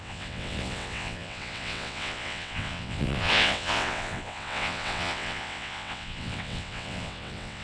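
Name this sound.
skis on snow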